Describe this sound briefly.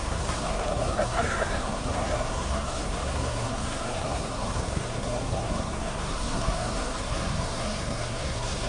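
Bus engine idling steadily, with people talking faintly around it.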